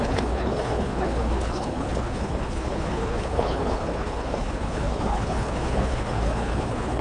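Night city street ambience: a steady low rumble of traffic with indistinct voices of passersby and faint footsteps.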